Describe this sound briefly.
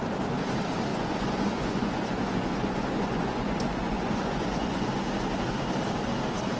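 Steady background hum and hiss, with faint ticks and short squeaks of a marker pen writing on a whiteboard.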